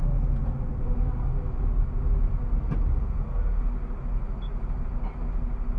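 Steady low rumble of vehicle noise in a tram's driver's cab as the tram rolls up close behind a city bus and stops, with one sharp click about three seconds in.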